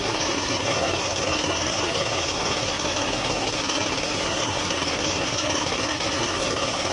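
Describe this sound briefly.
John Deere tractor's diesel engine idling steadily, with an even, fast rhythmic knock.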